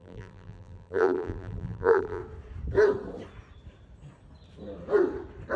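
Irish wolfhounds barking in play: five short, deep barks in two groups, three close together and then two more after a pause.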